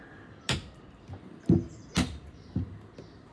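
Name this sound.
fruit pitting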